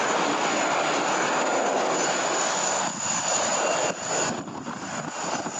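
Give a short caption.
Jet engines of a Boeing 737-800 at takeoff power during its roll and climb-out.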